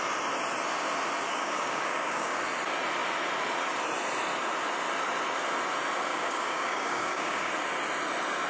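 Handheld propane torch burning with a full blue flame, a loud, steady hissing rush, as it heats a strip of spring steel to forging heat.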